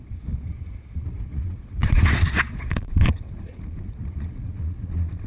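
Wind buffeting the microphone with a steady low rumble, and a loud gust of wind noise about one and a half seconds in, followed by a sharp knock and a second short burst.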